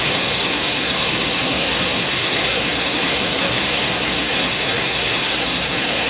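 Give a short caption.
Ninja countertop blender running steadily, its motor whirring as it blends a smoothie of strawberries, leafy greens and almond milk.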